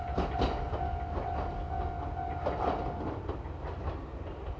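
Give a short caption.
Level-crossing warning alarm sounding while an electric train approaches.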